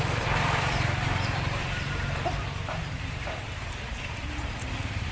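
Rabbit chewing on greens, faint crunching clicks over a steady low rumble.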